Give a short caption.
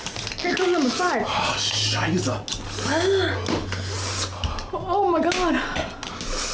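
People's voices making wordless murmurs and groans, the bending pitch of moaning rather than words. A few sharp clicks of handling come in between.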